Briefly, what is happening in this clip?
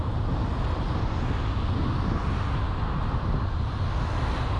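Steady road noise from a car driving along town streets: low engine and tyre rumble with tyre hiss.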